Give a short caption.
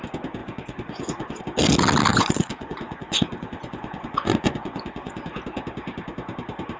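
Eating sounds.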